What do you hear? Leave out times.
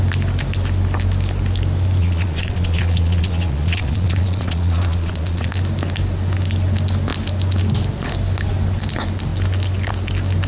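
A kitten chewing boiled small fish, with a run of irregular wet clicks and crunches. A steady low hum lies underneath.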